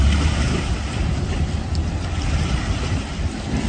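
Wind buffeting the microphone as a gusty low rumble, over small lake waves lapping and splashing against a concrete boat ramp.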